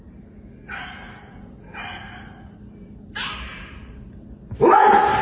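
Cat and dog face-off: three short breathy huffs about a second apart, then a loud, sudden bark-like cry about four and a half seconds in.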